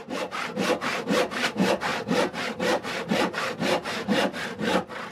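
Hand saw cutting wood in even back-and-forth strokes, about four a second, starting just after a moment of silence.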